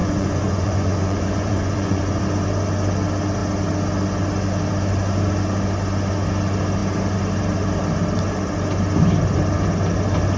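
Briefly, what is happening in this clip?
Steady low drone of heavy diesel machinery heard across the water: the work boat and its Hitachi EX1100 excavator running at a constant pitch, with a couple of faint knocks.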